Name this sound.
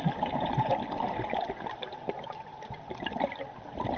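scuba regulator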